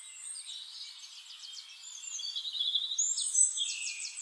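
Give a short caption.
Songbirds singing.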